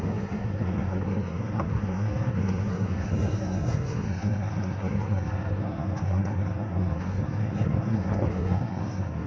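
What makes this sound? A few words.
cable car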